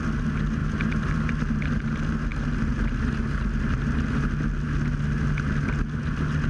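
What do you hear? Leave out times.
Snowmobile engine running at a steady cruising speed, a constant loud drone with no change in pitch.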